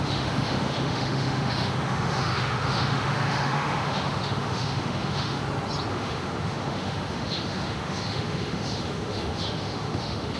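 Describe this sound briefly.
A horse cantering on a sand arena, its hoofbeats going in a steady rhythm.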